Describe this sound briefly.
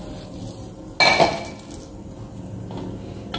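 A metal ladle-spatula knocks and scrapes against a metal wok while stirring shredded chicken in broth.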